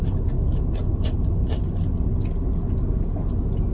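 A person chewing a crispy breaded fried chicken tender: faint, irregular crunches over a steady low rumble.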